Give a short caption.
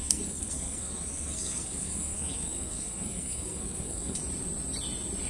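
Insects buzzing in one steady, high-pitched drone, with a few faint short bird chirps.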